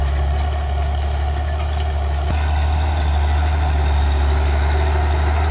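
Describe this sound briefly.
Zetor 16145 tractor's six-cylinder turbo diesel running steadily under load as it pulls a field cultivator: a deep, even drone that swells slightly as the tractor comes closest.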